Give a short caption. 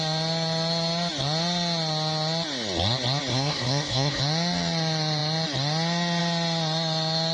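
Maestro two-stroke petrol chainsaw cutting into the trunk of a teak tree at full throttle, its pitch dipping now and then as the chain bites.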